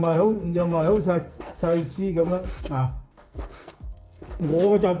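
A cleaver slicing raw chicken thigh into strips on a wooden cutting board, the blade scraping and tapping the board. A man speaks Cantonese between and over the cuts.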